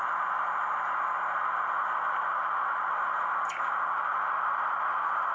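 Steady hiss of static noise, even and unbroken, with a single brief click about three and a half seconds in.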